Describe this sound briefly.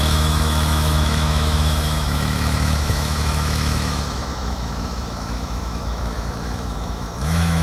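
XTM Pro Rider 50cc children's dirt bike engine running as it is ridden.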